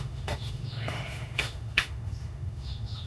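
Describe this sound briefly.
Metal spoons clinking a few times against steel plates while people eat, over a low steady background hum.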